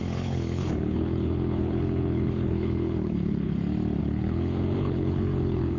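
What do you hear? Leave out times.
Small motorbike engine heard from on the bike as it climbs a steep, rough track, its pitch rising and falling with the throttle.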